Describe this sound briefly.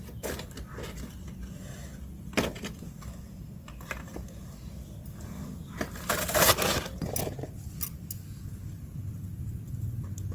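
Thin metal wire tongs clicking and scraping as small paper-and-foil mini bins are gripped, lifted and shaken out over a paper bag, with light paper crinkling.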